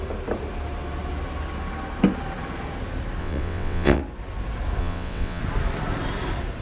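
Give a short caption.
Tata Nexon's bonnet being shut.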